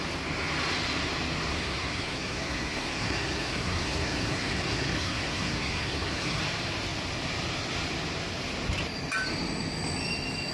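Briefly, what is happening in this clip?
BKT-60T pipe welding turning roll running, its rollers and helical gear drive turning a pipe with a steady rolling, grinding noise.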